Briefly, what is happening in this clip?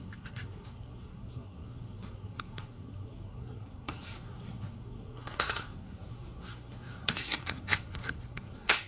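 A plastic smartphone being gripped and bent by hand, giving scattered sharp clicks and snaps.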